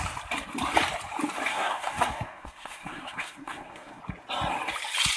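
Komodo dragons feeding on a carcass: irregular tearing and chewing, with many scattered short clicks and knocks.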